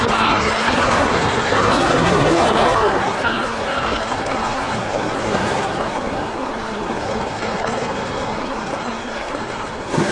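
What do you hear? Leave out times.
Ocean surf on a background sound track.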